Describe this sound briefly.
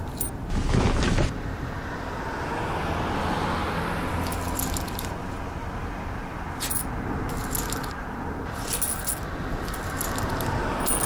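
Light metallic jingling and clinking in scattered short clusters.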